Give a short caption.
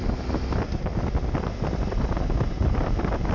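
Wind buffeting the microphone of a camera on a moving motorcycle, over the motorcycle's engine running, its note rising and falling as the rider works through the bends.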